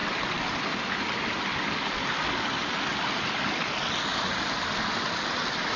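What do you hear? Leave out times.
Fast-flowing river rushing steadily.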